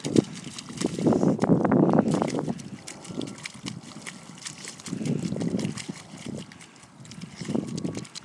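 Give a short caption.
A dog digging in wet mud with its front paws.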